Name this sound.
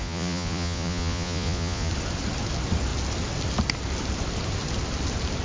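mouse click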